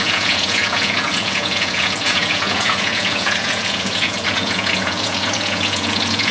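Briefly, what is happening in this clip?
Potato slices sizzling and crackling in hot frying oil.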